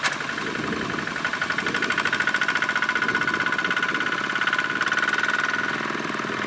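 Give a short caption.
Kubota ZT155 power tiller's single-cylinder diesel engine running hard under load as it drags a loaded trailer through sticky mud.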